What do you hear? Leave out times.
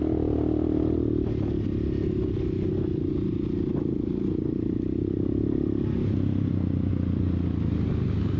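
Dirt bike engine running under the rider on a rough dirt trail, its pitch rising and falling with the throttle, with occasional knocks and clatter from the bumpy ground.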